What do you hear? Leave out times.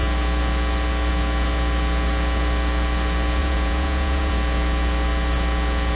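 Steady electrical mains hum: a low drone with a buzz of many steady higher tones stacked above it.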